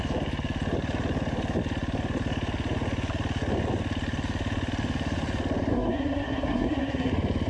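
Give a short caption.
2015 Husqvarna FE 350's single-cylinder four-stroke engine running steadily while riding a rough trail, with frequent knocks and clatter from rocks and the bike.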